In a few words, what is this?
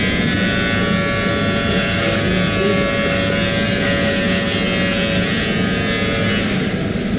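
hair clipper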